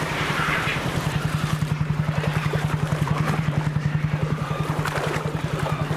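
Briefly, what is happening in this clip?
Fishing boat's engine running steadily, a low, even throb that never lets up, with water splashing and churning over it.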